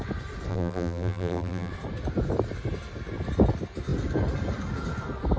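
A horse's hooves striking the sand arena footing at a canter, a run of dull thuds over a steady low rumble.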